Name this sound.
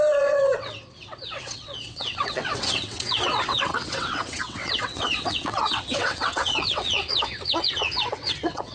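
chickens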